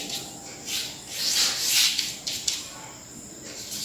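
Chalk drawing strokes on a blackboard: a few scratchy swishes, the longest about one and a half seconds in, with a couple of light taps of the chalk soon after.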